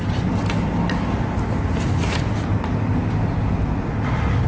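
A sheet of origami paper being handled and folded, giving a few faint crackles and ticks in the first half, over a steady low hum.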